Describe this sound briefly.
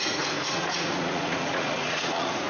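Busy market-hall background: a steady low hum under an even hiss of ambient noise, with scattered knocks and clicks.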